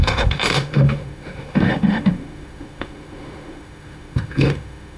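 Small metal clinks and knocks from a lock cylinder and lock tools being handled and set down on a metal tray: a quick clatter about half a second in, then a few single taps.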